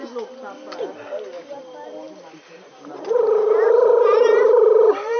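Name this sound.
chanting voice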